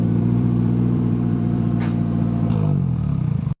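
Nissan 240SX engine idling steadily at its twin exhaust tips, then winding down and dying out about three seconds in as it is switched off.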